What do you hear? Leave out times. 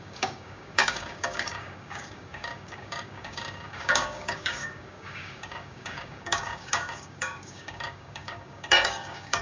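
Long metal ladle clinking and scraping against a stainless steel pot, again and again, as boiled pumpkin chunks are scooped out; each clink rings briefly.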